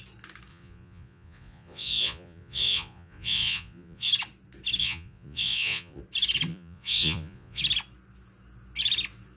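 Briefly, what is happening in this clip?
Budgerigar chick begging while being fed by its mother.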